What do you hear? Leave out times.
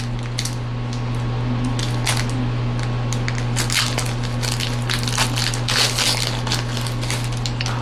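A trading-card booster pack's foil wrapper being torn open and crinkled by hand.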